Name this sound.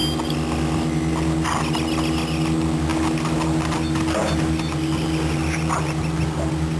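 birds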